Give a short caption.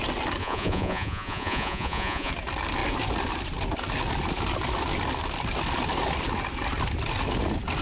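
2022 Pivot Firebird mountain bike running fast down a rocky trail: tyres crunching over loose rock and gravel, with a constant irregular clatter and rattle of the bike over the jolts, and rushing noise over the microphone.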